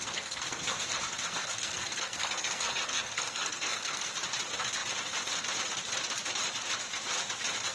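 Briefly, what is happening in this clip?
Heavy hailstorm: dense hail and rain pelting the road and ground, a steady loud hiss made of countless small impacts.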